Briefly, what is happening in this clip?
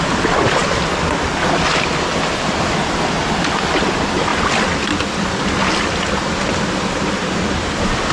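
Waterfall water rushing steadily over rock.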